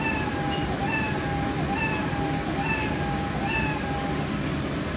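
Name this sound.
animal cry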